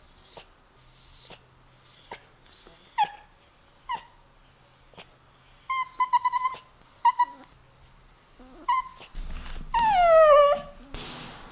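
Italian greyhound whining: a string of short, high-pitched whimpers about once a second, then a louder, longer cry that falls in pitch about ten seconds in.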